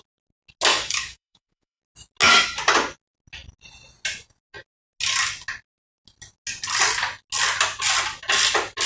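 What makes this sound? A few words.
ratchet wrench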